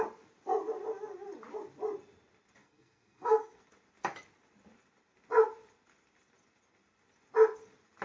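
A small dog barking in single short barks, about two seconds apart. A wavering whine comes about half a second in, and a light click falls between the barks.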